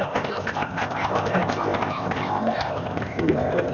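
Several people talking and calling out over each other in an open-air babble, with scattered sharp clicks.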